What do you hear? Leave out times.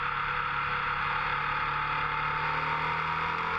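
Motorcycle engine running hard around a racetrack, its pitch rising and falling with the throttle through the corners and down the straight, with wind rushing over the fork-mounted camera.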